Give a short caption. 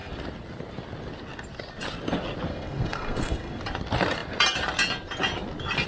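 Dog sled on the move behind a team, with irregular metallic clinking and rattling from the sled and its harness hardware.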